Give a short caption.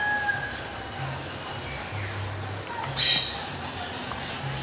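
Birds calling with scattered short chirps and whistles, ending in a quick run of about five repeated chirps, over a thin steady high-pitched whine.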